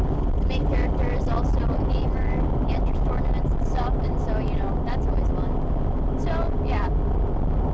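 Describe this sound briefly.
Loud, steady rumble of a moving car's road and engine noise heard from inside the cabin, with a person's voice talking under it and drowned out.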